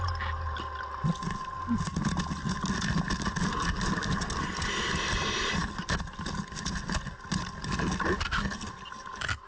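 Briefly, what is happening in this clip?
Scuba diver breathing through a regulator underwater.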